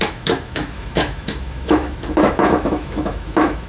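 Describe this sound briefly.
Homemade wooden frame clamps being handled and set down on a workbench: irregular knocks and clatter of wood on wood and on the bench top, with the rattle of the bolted hinged arms.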